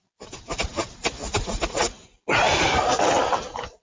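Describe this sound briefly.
Oil level being checked on the Voge DSX 900's dipstick.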